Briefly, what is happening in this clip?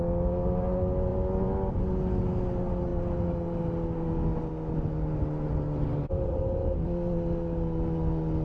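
Kawasaki ZX-10R superbike's inline-four engine heard from the rider's seat under way.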